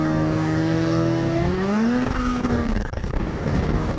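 Polaris SKS 700 snowmobile's two-stroke twin engine running along a trail, its pitch rising about one and a half seconds in as the throttle opens and falling back about a second later.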